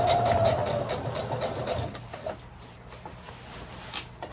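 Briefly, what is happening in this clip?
Brother computerized sewing machine stitching a basting seam at its longest stitch.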